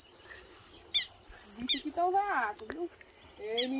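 Insects keeping up a steady high-pitched drone, with a few short falling chirps over it and two brief wavering voice-like calls in the second half.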